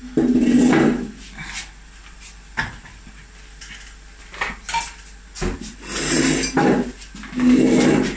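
Scattered knocks and clatter of kitchen work: bowls, a knife and utensils handled on a countertop and a wooden cutting board while onions are peeled.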